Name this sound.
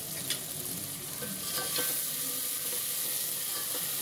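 frying food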